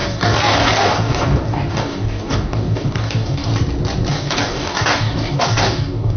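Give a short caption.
Foil trading-card pack wrappers crinkling while the cards inside are slid out and flicked through by hand, in irregular rustling bursts.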